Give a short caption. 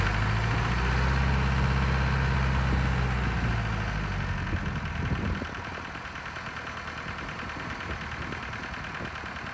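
Massey Ferguson 275 tractor's four-cylinder diesel engine running as the tractor is driven slowly.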